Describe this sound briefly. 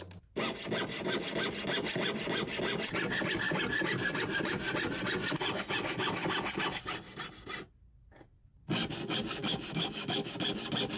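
Jeweller's piercing saw cutting a thin silver sheet.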